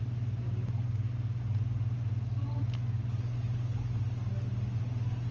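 Steady low hum of running machinery, with a few faint light clicks from utensils.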